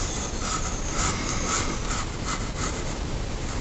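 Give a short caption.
Pencil sketching on watercolour paper: a string of faint, short scratchy strokes as the graphite is drawn across the paper.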